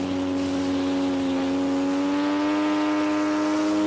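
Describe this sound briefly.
Electric motor and propeller of an FMS T-28 Trojan RC plane in flight, heard from on board: a steady whine whose pitch steps up and down with the throttle.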